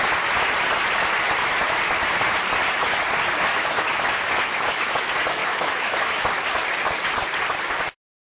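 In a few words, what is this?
applause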